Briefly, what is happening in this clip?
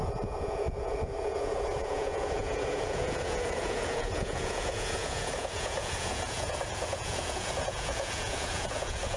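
Express passenger train hauled by a ZSSK class 350 electric locomotive passing close by at speed.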